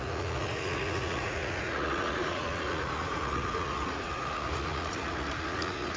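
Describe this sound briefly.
Road traffic: a motor vehicle passing by.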